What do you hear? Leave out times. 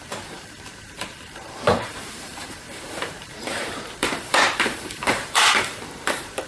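Plastic screen bezel of a Dell Inspiron 17 3721 laptop being pressed back onto the lid, its clips snapping into place: a run of light clicks.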